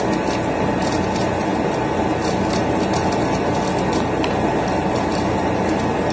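Chewing a McDonald's chicken nugget with the mouth closed, soft irregular crunching clicks over a steady background hiss.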